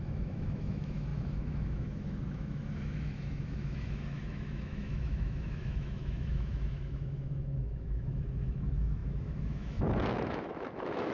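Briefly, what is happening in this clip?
A car driving with its window open: a steady engine and road drone.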